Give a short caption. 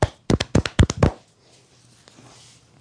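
Sharp pats and cracks from a barber's hands on a man's head and hair during a head massage. Two single strikes come first.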